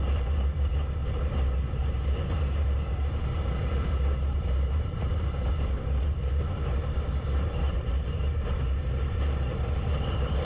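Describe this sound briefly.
Wind rushing over the microphone of a moving Yamaha YZF-R3, with its 321 cc parallel-twin engine running steadily at cruising speed underneath.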